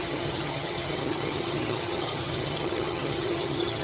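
Steady rushing noise with a faint hum under it, even and unbroken.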